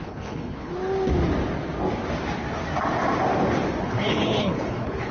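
Busy bowling alley: a steady rumble of balls rolling down the lanes and the pin machinery, with voices calling out over it.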